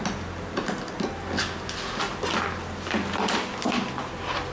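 Handling noises from a flexible plastic cover sheet on a gum-paste storage board being lifted, flexed and laid back down: a run of irregular light taps and rustles.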